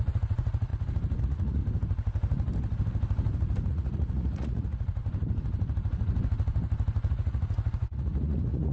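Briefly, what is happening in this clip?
Strong wind buffeting the microphone.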